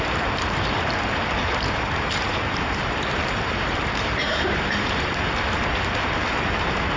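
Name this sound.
background noise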